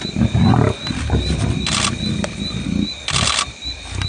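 Lions growling at close range while feeding on a kill. The rough low growls are loudest about half a second in, with two short hisses near the middle.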